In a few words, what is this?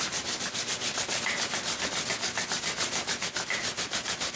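hands rubbing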